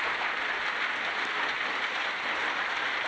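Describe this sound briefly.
Hailstorm: hailstones about 1.5 to 2.5 cm across falling thickly with rain onto ground and grass, a dense steady patter of countless small impacts.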